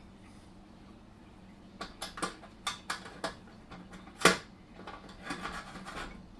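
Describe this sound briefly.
Scattered sharp metallic clinks and knocks of metal parts being handled at a drill press vise.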